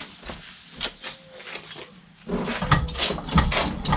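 A few light footsteps, then from about halfway in a run of irregular knocks and thumps over a low rumble as the rear of a BMW E46 saloon is pushed down and rocked on its rear suspension, whose shock absorbers are worn out.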